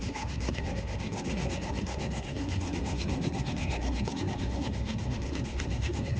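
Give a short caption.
Colored pencil shading on workbook paper: steady scratchy back-and-forth strokes as a box is colored in.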